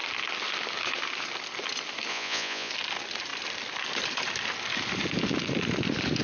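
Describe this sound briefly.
Bicycle and trike tyres crunching and crackling over a gravel dirt path while riding.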